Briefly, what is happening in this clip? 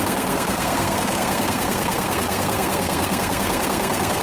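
Computerized embroidery machine stitching at speed: a fast, even mechanical clatter of the needle heads.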